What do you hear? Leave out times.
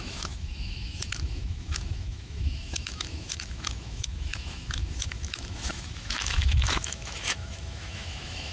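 Irregular sharp crackles and rustling of dry leaves, pine needles and the stiff, charred edge of a quilted fabric placemat as it is lifted and turned over with a stick.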